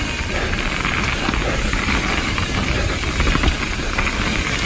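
Mountain bike rolling fast down a dirt trail: a steady low rumble of wind on the microphone over the tyres on dirt, with many small rattles and ticks from the bike.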